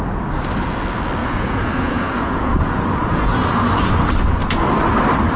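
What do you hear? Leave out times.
Street traffic: a car driving past.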